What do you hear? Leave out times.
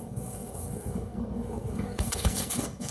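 Clear plastic exercise ball with a guinea pig inside, rolling over a hard floor and making irregular light clicks and rattles.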